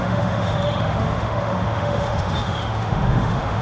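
Steady outdoor background noise with a small bird giving two short, falling high-pitched chirps, one early and one about two and a half seconds in.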